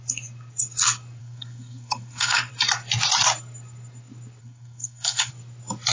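Typing on a computer keyboard: quick keystrokes in short runs of a few keys, with pauses between the runs.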